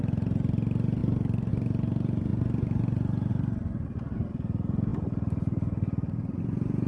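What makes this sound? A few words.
motorcycle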